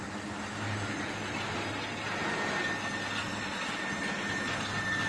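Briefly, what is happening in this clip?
Rail tank wagons of a fuel train rolling past at close range: a steady rumble and rattle of wheels on the rails that grows louder.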